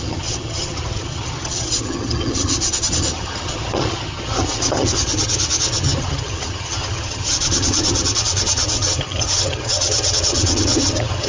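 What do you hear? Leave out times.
Gloved fingers scrubbing thin silver and gold sheet-metal strips with a white powder.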